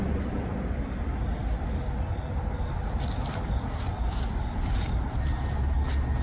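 Insects trilling steadily in a high, rapidly pulsing tone over a low rumble, with a few clicks in the second half.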